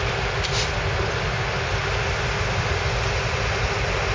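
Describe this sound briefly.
CN diesel-electric locomotives running at low throttle as they move slowly along the track, a steady low engine rumble that grows gradually louder as they draw closer.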